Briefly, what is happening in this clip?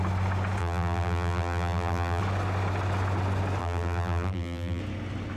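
Heavy diesel earthmoving machinery running.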